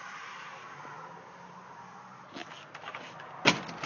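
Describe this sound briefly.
Low room noise.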